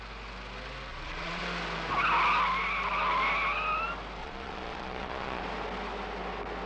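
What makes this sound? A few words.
car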